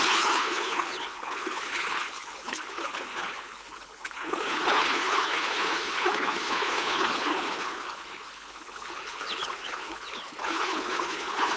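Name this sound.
water splashing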